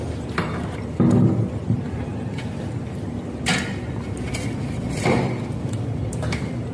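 Stainless-steel plates, bowls and a steel tumbler clinking and knocking now and then during a meal eaten by hand: about six separate knocks, the loudest about a second in.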